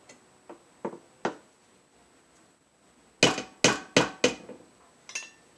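A spoon rapped against the rim of a stainless steel stockpot to knock mashed potato off it: a few light taps, then four loud, sharp metallic knocks with a short ring about three and a half seconds in, and one more just before the end.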